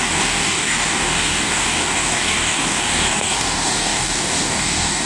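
Steady low engine hum, even throughout, with a single short click about three and a half seconds in.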